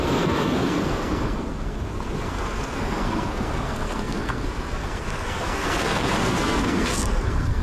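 River waves splashing and washing against a rocky shoreline, with wind buffeting the microphone. The surge of water swells shortly after the start and again around five and a half seconds in.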